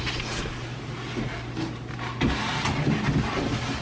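A large cardboard television box being slid up off the foam-packed TV: faint cardboard scraping and rubbing, with a few light knocks about two and a half and three seconds in.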